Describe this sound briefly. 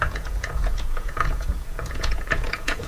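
Hand-cranked die-cutting machine being turned, a rapid, irregular run of clicks and ticks as the plates with a die and cardstock roll through the rollers.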